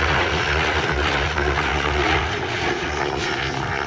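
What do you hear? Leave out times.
Tron 7.0 electric RC helicopter flying 3D aerobatics: the rotor blades chop steadily while the motor and drivetrain whine glides up and down in pitch as the helicopter swoops through its manoeuvres.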